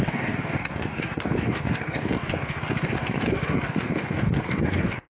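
A small engine running steadily at low speed, with frequent irregular knocks and clatter over it. The sound cuts out abruptly near the end.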